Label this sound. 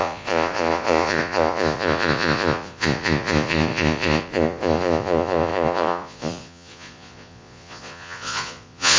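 nail gun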